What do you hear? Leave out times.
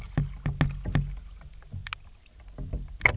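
Water slapping and sloshing against a small RC camera boat's GoPro waterproof housing, heard muffled through the case as a low rumble with many short knocks.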